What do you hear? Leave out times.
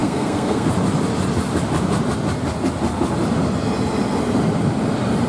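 Norfolk Southern double-stack intermodal container train passing at close range: a steady, loud rolling noise of steel wheels on the rails as the container cars go by.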